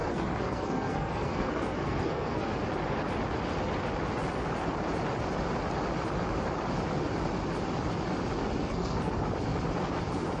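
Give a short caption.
Steady rush of wind over the microphone mixed with tyre and road noise from an electric scooter riding at speed on wet pavement, with no distinct events.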